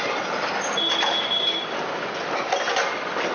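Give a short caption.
Kolkata tramcar running along street track: steady rumble and rattle of the car on the rails.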